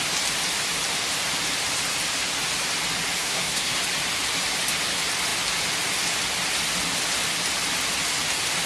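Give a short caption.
A steady, even hiss like falling rain, unchanging throughout, with a few faint ticks.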